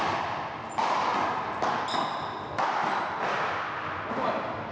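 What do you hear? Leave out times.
Paddleball rally.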